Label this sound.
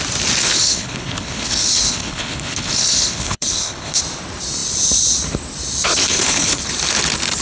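nest rustling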